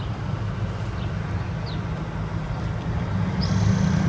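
Low, faint hum of a vehicle's engine as it comes slowly up the road, growing a little louder near the end, with a few short, faint bird chirps.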